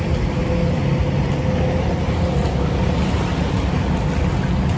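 Beach ambience: wind rumbling on the microphone over small waves washing onto the sand, with a faint steady hum through the first half.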